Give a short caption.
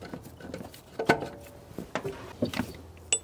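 Irregular light metallic clicks and clinks of a new alternator being seated in its mounting bracket and its mounting bolt being fed in by hand.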